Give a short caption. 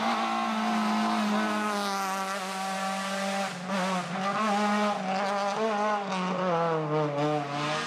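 Rally car engines revving hard on a stage.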